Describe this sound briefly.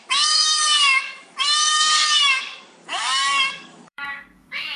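Cats meowing in distress while being given injections.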